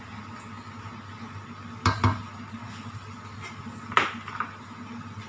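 Cooking spatulas knocking against a wok and being set down: a double clank about two seconds in, then a sharp knock and a lighter one about two seconds later, over a steady background hum.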